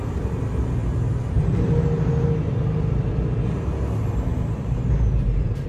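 Kenworth T680 semi truck cruising, heard from inside the cab: a steady low rumble of diesel engine and road noise.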